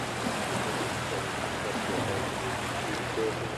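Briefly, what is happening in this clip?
Boat wake washing and breaking onto a shallow beach as a steady rushing of water, with a faint low steady hum underneath.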